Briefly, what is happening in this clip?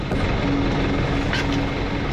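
A vehicle engine idling steadily while a shovel digs in sand.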